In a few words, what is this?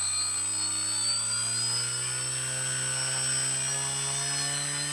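propeller motor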